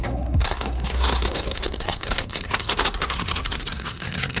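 Parchment paper crinkling and rustling as it is peeled back off soft pie dough in a pie plate, a continuous crackle of many small crinkles.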